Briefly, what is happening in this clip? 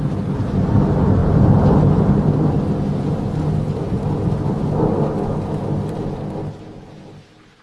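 Rain falling with rolling thunder.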